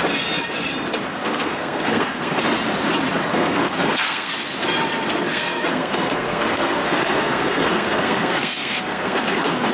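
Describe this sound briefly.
Freight train with diesel locomotives passing close by: steady rumble and clatter of steel wheels on rail with a rapid run of rail-joint clicks.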